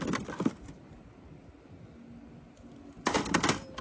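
Two short bursts of rapid clicking and clatter, one just after the start and one near the end, with a quieter background between.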